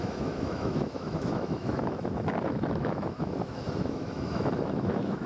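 Steady aircraft engine noise on an airfield apron, with wind buffeting the microphone.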